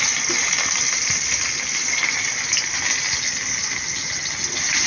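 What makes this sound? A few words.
frying onion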